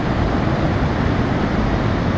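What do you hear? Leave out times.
Mountain stream rushing and splashing down a rocky cascade, a steady rush of white water.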